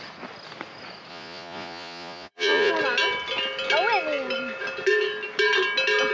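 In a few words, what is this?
livestock bells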